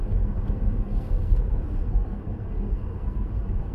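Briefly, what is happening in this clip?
Car driving along a road.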